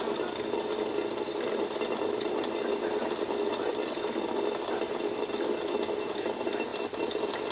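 A thin stream of tap water running steadily into a stainless steel kitchen sink near the drain.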